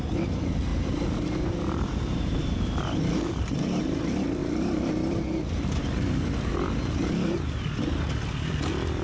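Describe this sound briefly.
KTM 950 Super Enduro's 942 cc V-twin heard from on board while riding off-road, its revs rising and falling over and over as the throttle opens and closes.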